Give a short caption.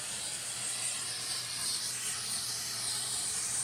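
Oxy-fuel torch flame hissing steadily as it melts platinum in a casting crucible, with a low steady hum underneath.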